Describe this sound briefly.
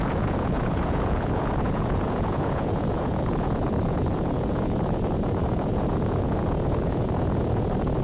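Loud, steady drone of a Cessna 172's piston engine and propeller in flight, heard inside the cabin.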